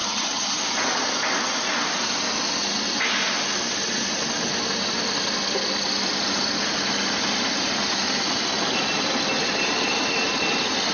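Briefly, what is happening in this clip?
Small floating fish feed pellet extruder running: its electric motor and screw make a steady mechanical noise with a constant hum.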